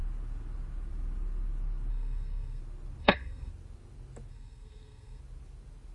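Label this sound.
game sound effect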